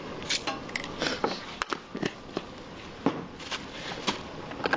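Light clicks and taps of a metal spoon against a glass sugar jar, and crackling of plastic seasoning bags being handled, over a steady hiss.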